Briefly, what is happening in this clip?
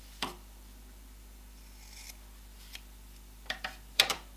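Fiskars scissors snipping the corners off a sewn fabric mug rug, which clips the seam corners before it is turned right side out.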